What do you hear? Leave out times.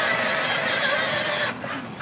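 Electric motor and gearbox whine of a Fisher-Price Power Wheels ride-on car driving across grass, a steady whine whose pitch wavers as its speed changes.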